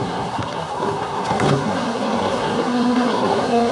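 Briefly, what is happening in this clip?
An engine running with a hum whose pitch drifts slowly up and down.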